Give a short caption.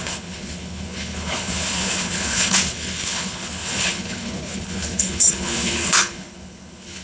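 Hair being brushed close to a sensitive microphone: a continuous scratchy swishing of bristles through hair.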